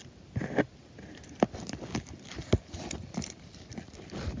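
Blue slime with confetti mixed through it being pressed and kneaded by hand, giving soft, irregular wet clicks and pops.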